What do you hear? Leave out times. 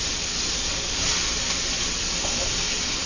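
Asparagus spears sizzling steadily in a hot skillet, with a few faint clicks of a metal fork against the pan as the spears are turned and lifted.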